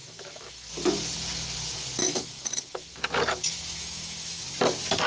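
Metal tools and pipe fittings being handled at the plumbing: a series of separate clinks and knocks, with two short hissing bursts about five seconds in.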